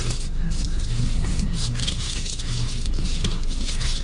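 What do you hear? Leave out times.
Plastic courier mailer bag, wrapped in clear tape, crinkling and rustling in irregular bursts as it is squeezed and pulled at to open it, over a steady low hum.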